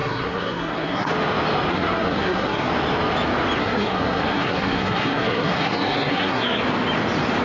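Jet engine noise from a Boeing 777 rolling out on the runway just after touchdown: a steady, loud rush that steps up about a second in, with a sharp click at that moment.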